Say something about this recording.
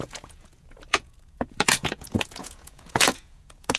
Sound effects > Other
plastic water bottle, handle, open, drink from, close
A single long take of opening and drinking from a plastic water bottle.
bottle, dri, plastic, water, water-bottle